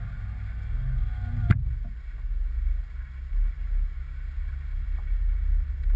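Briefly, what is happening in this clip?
Jeep Wrangler JK driving off-road, heard from a hood-mounted camera: a steady low rumble of engine and drivetrain that rises and falls.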